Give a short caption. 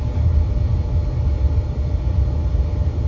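Low, uneven rumble aboard a motor yacht under way in harbour.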